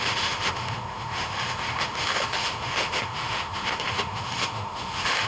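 Plastic bubble wrap crinkling and crackling as it is handled and pulled open, in irregular clicks. A faint steady tone hums underneath.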